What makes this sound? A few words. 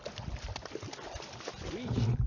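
fish splashing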